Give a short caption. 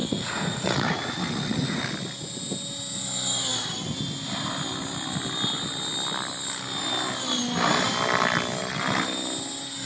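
Electric Align T-Rex 700 RC helicopter in aerobatic flight.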